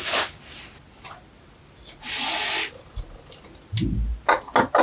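Hands handling toys and kinetic sand on a tabletop: two short rubbing, rustling noises, then a soft thump and a quick run of sharp taps about four and a half seconds in as a toy is set down.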